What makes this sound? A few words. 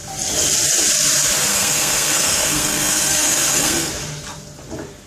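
water tap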